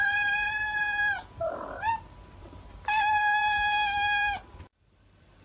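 Cat meows: two long drawn-out calls held at one pitch, each about a second and a half, with a short chirp between them. A moment of silence follows near the end.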